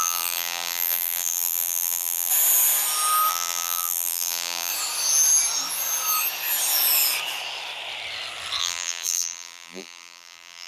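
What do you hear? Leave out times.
Angle grinder with a flap disc grinding the cutting edge of a steel lawn mower blade held in a sharpening jig: a steady motor whine under a loud, rasping grind.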